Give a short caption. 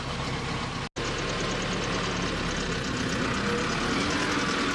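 T-40AM tractor's air-cooled diesel engine running steadily as the tractor drives over snow, heard from the driver's seat.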